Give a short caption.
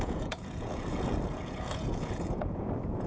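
Wind buffeting the microphone of a road bike ridden at speed, a steady low rumble with tyre noise from the asphalt.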